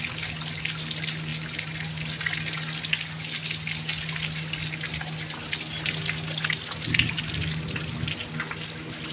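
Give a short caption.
Heavy rain pattering and splashing on flooded ground, with a steady low hum underneath.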